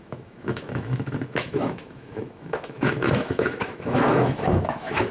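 Cardboard product box being opened by hand: the lid rubbing and scraping against the box as it is worked loose, with scattered taps and clicks and a longer rustle about four seconds in.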